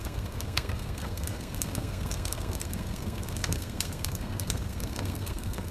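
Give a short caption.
Wood fire in a stove crackling, with frequent irregular sharp pops, over a steady hiss of light rain and a low rumble.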